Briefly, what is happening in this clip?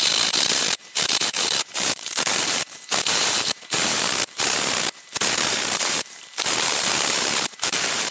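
Permagrit aluminium sanding block rasping over EPP foam, sanding down hardened CA glue along the wing spars. About a dozen short back-and-forth strokes with brief pauses between them.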